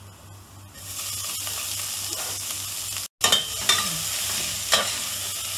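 Chopped onions hitting hot oil in a stainless steel pot and sizzling steadily from about half a second in, then stirred with a spoon scraping through them. The sound cuts out for an instant midway.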